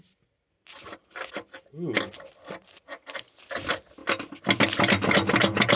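Rough scraping and rubbing close to the microphone: a quick, irregular run of rasping strokes that becomes denser and louder after about four and a half seconds.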